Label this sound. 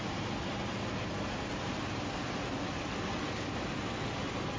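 fan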